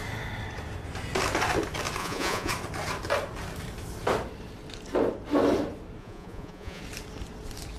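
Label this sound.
table handling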